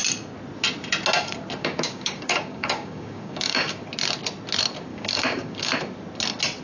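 Socket ratchet clicking in short back-strokes, about two clicks a second, as motor mount bolts are snugged down, not fully tightened.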